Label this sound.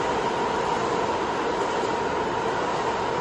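subway train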